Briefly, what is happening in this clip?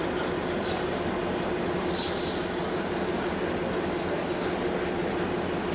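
Moving train: steady running noise of wheels on rails under a steady low hum.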